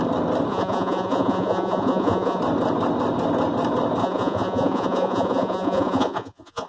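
Domestic electric sewing machine stitching a seam through layered cotton patchwork scraps, running steadily at speed and stopping about six seconds in. A few short clicks follow.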